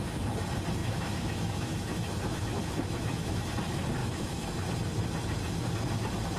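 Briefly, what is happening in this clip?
Saddle tank steam locomotive on the move: a steady hiss of steam over the low rumble of the engine and its wheels on the rails.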